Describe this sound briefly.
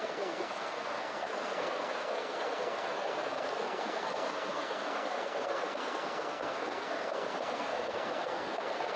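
Shallow rocky forest stream flowing over stones: a steady, even rush of water.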